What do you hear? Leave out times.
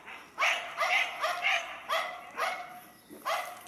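A dog barking excitedly in play.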